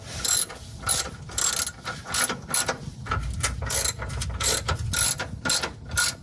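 Hand ratchet wrench clicking in repeated short strokes, snugging down a suspension stabilizer-link nut.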